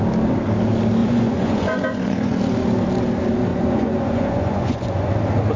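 Street traffic: a vehicle's engine running steadily close by with a low hum, and a brief horn toot about one and a half seconds in. The sound cuts out for a moment near the end.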